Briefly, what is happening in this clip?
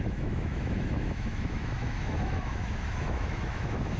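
Wind buffeting the microphone of a camera on a road-racing bicycle at speed: a steady, loud low rumble with a hiss over it.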